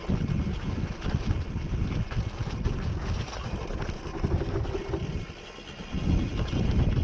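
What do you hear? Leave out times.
Mountain bike riding down a rough dirt single-track.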